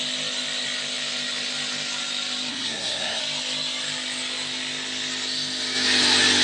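Petrol brush cutter with a string trimmer head running steadily while cutting grass; it gets louder about five and a half seconds in.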